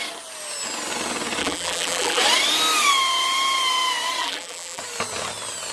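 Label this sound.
hammer and drill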